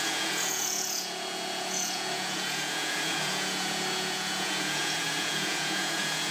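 Electric drill running steadily, spinning a Hornady Lock-N-Load neck turning tool whose cutter is shaving down the neck of a brass rifle case.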